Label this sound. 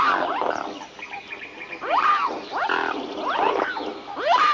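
swan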